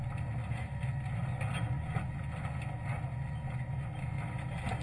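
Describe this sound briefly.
Jeep engine running steadily at low speed, crawling up a steep rocky trail.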